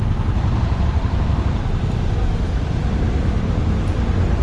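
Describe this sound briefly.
Touring motorcycle engine running at low speed and idling, a steady low rumble picked up by a camera mounted on the bike.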